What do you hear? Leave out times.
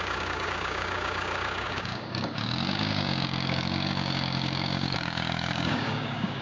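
Tractor engine running steadily.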